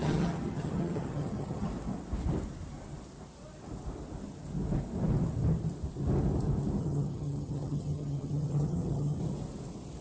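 Loud thunder: a clap breaks just before, then a long deep rumble rolls on in swells and dies down near the end.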